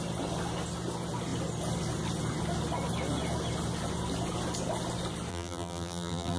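Steady low hum with water trickling, typical of a swimming pool's pump and filter running.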